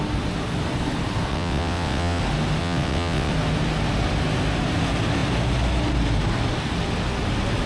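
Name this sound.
rain and traffic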